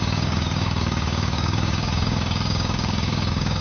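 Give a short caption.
Truck-mounted borewell drilling rig drilling steadily: rapid hammering under a constant low engine drone, with compressed air blowing the cuttings out of the hole.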